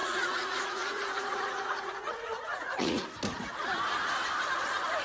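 A long, steady, buzzing fart noise that rises a little in pitch before it stops about two and a half seconds in, with the studio audience laughing throughout. There is a sharp knock about three seconds in.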